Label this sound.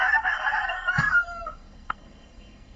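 bird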